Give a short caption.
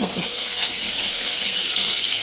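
Hands squeezing and swishing soaked tamarind pulp in water in a steel bowl to dissolve it, with irregular wet squelches and splashes over a steady hiss.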